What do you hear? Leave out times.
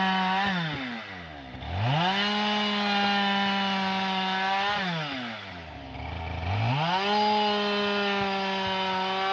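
Husqvarna 572 XP two-stroke chainsaw bucking firewood.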